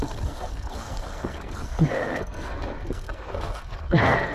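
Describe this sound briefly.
Water rushing and slapping along a paddleboard's hull as a hooked fish tows the board.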